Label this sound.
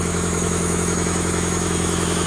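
diesel engine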